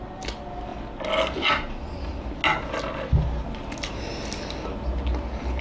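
A few sharp clicks and knocks against a plate as a peeled boiled egg is picked up from it, the loudest two about a second apart, followed by faint handling sounds.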